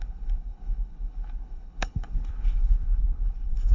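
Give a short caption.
Footsteps through brush.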